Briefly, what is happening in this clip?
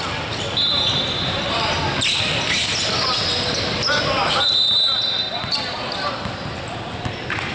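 Basketball game sounds in a large gym: a ball being dribbled and several short, high sneaker squeaks on the hardwood court, with voices in the background.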